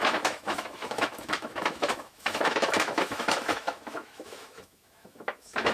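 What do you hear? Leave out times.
Stiff paper shopping bag crinkling and rustling as it is handled and opened.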